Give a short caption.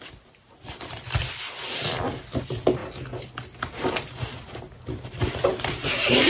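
Hands folding and pinching binding over the edges of lilac waterproof canvas: irregular rustling, crinkling and small clicks of the stiff fabric being handled.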